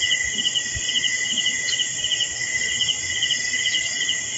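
Night insects, crickets among them, calling: short pulsed trills repeat over a steady high-pitched drone.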